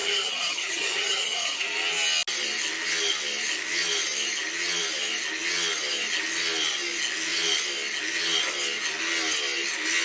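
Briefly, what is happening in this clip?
Electric angle grinder with an abrasive disc grinding the spring steel of a leaf-spring machete blade, a continuous rasping whine whose pitch wavers as the disc is pressed into the metal.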